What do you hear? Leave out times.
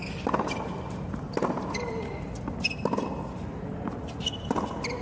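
Tennis rally on a hard court: a serve.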